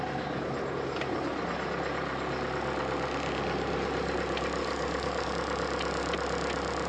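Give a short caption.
John Deere 6430 tractor's four-cylinder diesel engine running steadily.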